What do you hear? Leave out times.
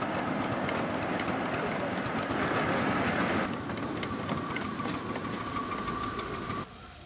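Miniature steam train running on 7.25-inch-gauge track: steam hissing over the rolling of the wheels.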